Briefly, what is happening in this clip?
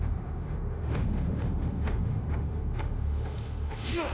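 Film-trailer soundtrack: a steady low rumble with scattered hits and whooshes.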